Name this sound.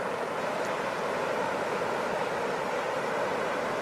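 river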